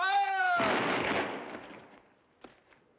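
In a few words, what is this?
rifle volley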